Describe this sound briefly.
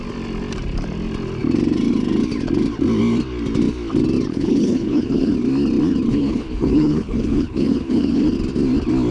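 Enduro dirt bike engine revving up and down continuously while ridden over rough ground.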